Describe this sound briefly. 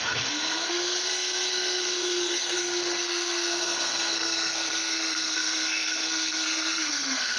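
Handheld circular saw running and cutting through a laminated plywood sheet, with a steady motor note.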